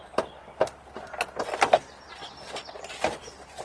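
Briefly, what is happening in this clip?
Plastic door trim of a Peugeot 106 being dismantled: a scattered series of sharp clicks and knocks as Torx screws are turned out with a screwdriver and a plastic section of the door card is pulled off. Birds chirp a few times in the background.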